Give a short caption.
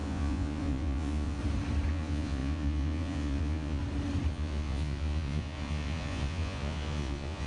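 A train at a station: a steady low rumble.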